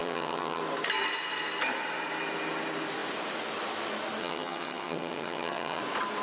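Injection moulding machine running a crate mould with a steady hum. Two sharp metallic clanks come a little after a second in and again just before two seconds, as the mould closes. Near the end a high whine sets in and slowly falls in pitch.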